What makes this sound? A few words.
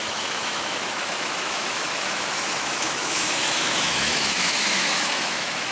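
river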